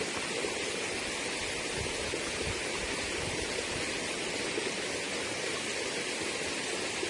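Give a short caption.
Small waterfall spilling in thin streams down mossy rock into a stream below, a steady rush of running water.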